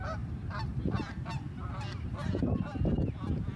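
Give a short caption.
A bird flock calling.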